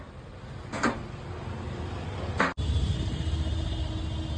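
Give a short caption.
A steady low engine rumble, broken off at several sharp cuts, with a few short taps in a quieter middle stretch.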